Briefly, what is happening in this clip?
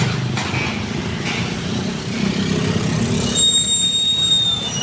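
Busy street traffic: motorcycles, cars and trucks driving past with their engines running, a steady rumble with scattered clicks and knocks.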